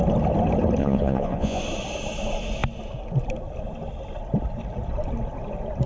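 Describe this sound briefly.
Underwater sound of a scuba diver breathing through a regulator.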